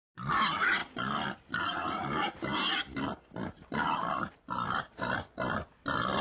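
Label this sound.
chicken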